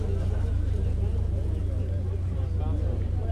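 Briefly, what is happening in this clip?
Many passengers chattering in the background over a steady low rumble aboard a sightseeing cruise ship.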